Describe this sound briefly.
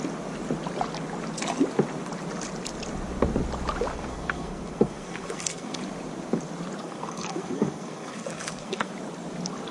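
Kayak paddle strokes: the blades dip and splash in the water and drip, with water washing along the hull, heard as a steady wash dotted with many small, irregular splashes.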